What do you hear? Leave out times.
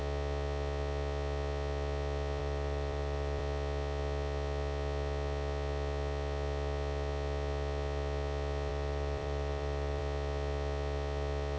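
Steady electrical hum: a low drone with several fixed higher tones over it, unchanging in pitch and level.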